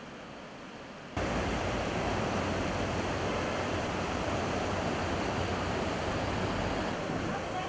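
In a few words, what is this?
river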